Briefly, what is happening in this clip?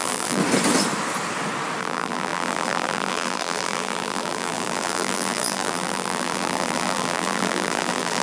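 Moving city bus heard from inside: steady engine and road noise.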